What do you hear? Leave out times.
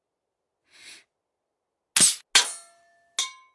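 An airsoft M1911 pistol fires with a sharp crack, and an aluminium drink can is hit with a clang and clatters down with several ringing metallic clinks.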